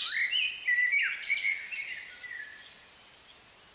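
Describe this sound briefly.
Songbirds singing in about four long bouts of quick, varied chirps and whistles, with short pauses between the bouts.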